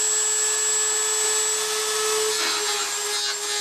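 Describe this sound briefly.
Dremel rotary tool with a cut-off wheel cutting into plastic model bridge parts.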